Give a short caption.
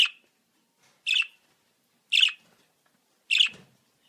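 Budgerigar calling: a short scratchy burst.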